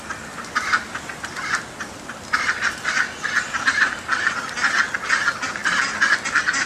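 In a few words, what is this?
bird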